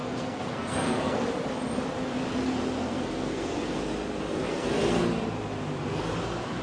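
Road traffic: motor vehicle engines running, with one vehicle passing close and loudest about five seconds in.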